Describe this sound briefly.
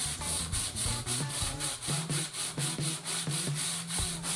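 Hand sanding a drilled pallet-wood board with a sanding block.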